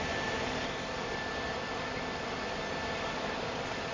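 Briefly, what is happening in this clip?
Steady mechanical hum of a cruise ship's machinery while docking.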